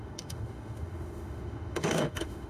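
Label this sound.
tools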